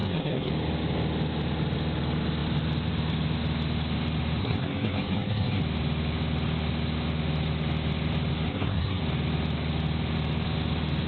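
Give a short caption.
Piper Archer's four-cylinder Lycoming engine and propeller droning steadily in cruise, heard inside the cockpit over a rushing hiss of air.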